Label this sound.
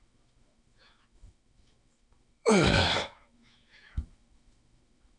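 exertion breathing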